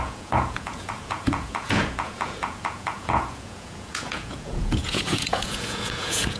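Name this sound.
cable handling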